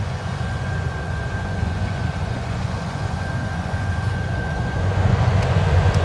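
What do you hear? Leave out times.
Claas Lexion combine harvester running while threshing rapeseed.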